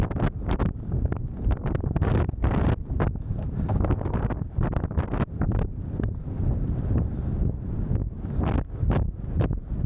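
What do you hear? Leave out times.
Heavy wind buffeting the microphone of a camera carried on a galloping racehorse, with the horse's hooves thudding on turf underneath, steady throughout.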